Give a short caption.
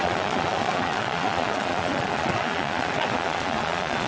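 Steady ambient hiss from the pitch-side microphones of a football broadcast in an empty stadium.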